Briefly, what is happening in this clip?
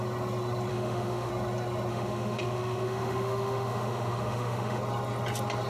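Electric pottery wheel running with a steady motor hum and whine.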